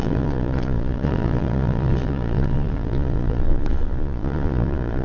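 Steady road and engine noise of a car driving in town traffic, picked up by a dash cam inside the car, with a few faint ticks.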